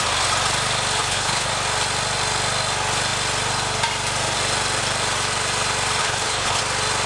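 McCulloch riding lawn mower's engine having just caught, running steadily at a constant speed.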